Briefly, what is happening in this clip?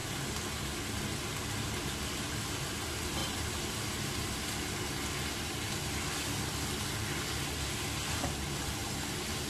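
Steady hiss and low hum of stovetop stir-frying: potato strips, carrots and meat cooking in a nonstick pan.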